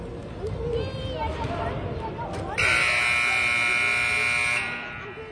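Gym scoreboard buzzer sounding one steady blast of about two seconds, starting about two and a half seconds in, the usual signal that a timeout is over. Background voices chatter before and after it.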